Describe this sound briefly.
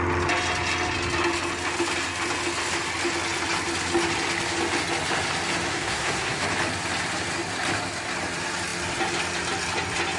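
16 by 12 hammer mill with a quarter-inch slotted screen grinding dry oyster shells: a steady low hum from the running mill under a dense, continuous clatter of shell being crushed.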